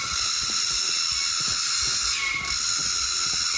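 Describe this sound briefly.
Cicadas in tropical rainforest.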